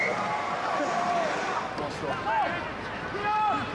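A referee's whistle blast, one steady high note, ends just after the start. After it comes stadium crowd noise with a few scattered shouting voices.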